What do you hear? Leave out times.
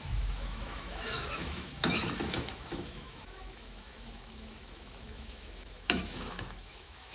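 Food being stirred in a frying pan: a utensil scraping and clinking against the pan in short, irregular strokes over a soft sizzle.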